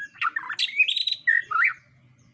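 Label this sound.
shama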